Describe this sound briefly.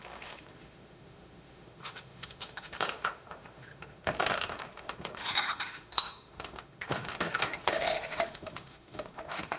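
Broth boiling hard in a stainless steel pot, bubbling and crackling irregularly, with chopsticks clattering against the pot.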